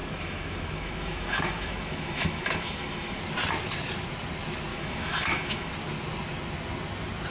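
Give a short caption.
Kitchen knife slicing raw peeled potatoes into thick wedges, the blade knocking on a wooden cutting board.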